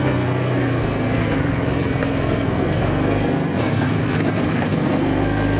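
IZh Jupiter-3 motorcycle's two-cylinder two-stroke engine running steadily under way, its pitch shifting slightly about half a second in.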